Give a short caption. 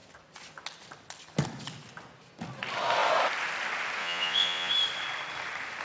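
Table tennis ball clicking off bats and table in a fast rally.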